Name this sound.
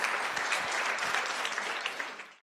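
applause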